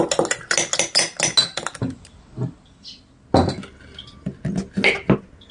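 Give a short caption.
Kitchen knife slicing vegetables on a wooden cutting board.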